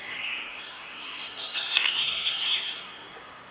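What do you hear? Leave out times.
Wild songbirds singing in woodland.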